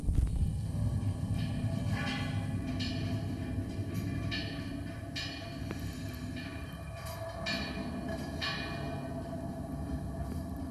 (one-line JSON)
{"title": "Valley of the Giants Treetop Walk", "description": "well you may ask, is this really a bridge?\nyes between earth and sky!", "latitude": "-34.98", "longitude": "116.89", "altitude": "183", "timezone": "GMT+1"}